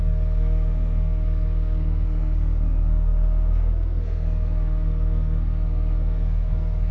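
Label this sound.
diesel engine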